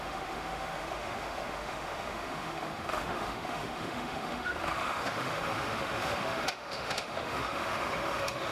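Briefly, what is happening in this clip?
Engine of a small tracked loader with a dozer blade running steadily.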